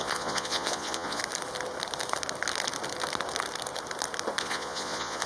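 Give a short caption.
Heavy rain.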